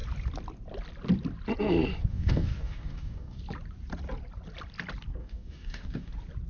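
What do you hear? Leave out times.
Sea water sloshing and slapping against a kayak hull, under a steady low rumble of wind on the microphone. Scattered knocks and clicks run through it.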